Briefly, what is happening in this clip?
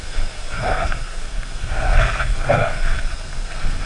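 Wind buffeting a body-worn camera's microphone, a steady low rumble.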